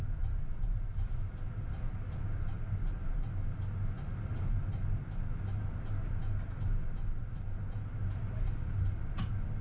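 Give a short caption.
CAF Urbos 100 tram running slowly, heard from the driver's cab.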